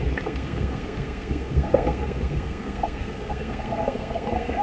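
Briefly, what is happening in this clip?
Underwater sound from a snorkeler's camera: a muffled low rumble of water movement that comes and goes, with a faint steady hum and scattered small clicks.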